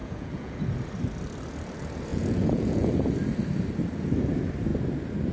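Wind buffeting the phone's microphone: an uneven low rumble that swells in gusts, growing louder about two seconds in.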